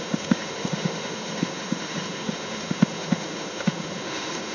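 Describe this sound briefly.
Rod handling and a cast with a baitcasting rod.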